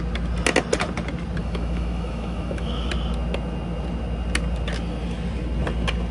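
A steady low hum, with scattered soft clicks and knocks from the phone camera being handled and moved.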